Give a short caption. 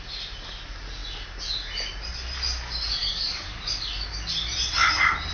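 Small birds chirping continually in quick, short, high-pitched notes.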